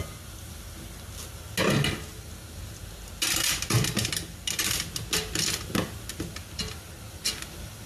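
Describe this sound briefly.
Metal spoon scraping and tapping against a stainless mesh sieve while scooping soaked gấc-coloured glutinous rice into a steamer pot, in irregular short scrapes and clicks.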